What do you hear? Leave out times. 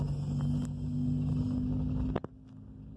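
Car engine running and tyre noise on block paving, heard from inside the cabin while driving slowly through town.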